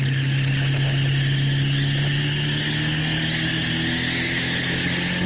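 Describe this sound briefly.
Honda VFR1200's V4 engine heard from an onboard camera at track speed, its revs rising and falling through the corners, over steady wind rush.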